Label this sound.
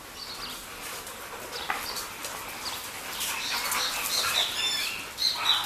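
puppy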